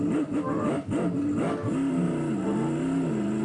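Chevrolet C10 pickup's engine running and being revved as the truck moves under its own power, its pitch rising and falling. Several sharp cracks come in the first two seconds.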